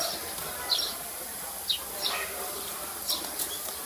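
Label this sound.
rooster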